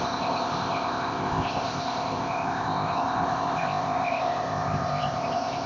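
Railroad crossing warning bell ringing steadily as the crossing signals activate, with a faint low hum pulsing on and off about once a second underneath.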